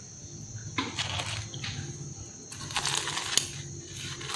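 Scissors cutting through the crisp, flaky crust of a fried bánh gối (Vietnamese fried turnover), giving a series of short, faint crunches and crackles.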